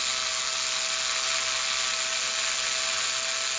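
A small electric motor running at a steady speed, with a constant whine over a hiss, then stopping sharply near the end as it winds down.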